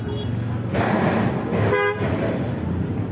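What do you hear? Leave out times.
Busy street noise with voices in the background and two short vehicle horn toots.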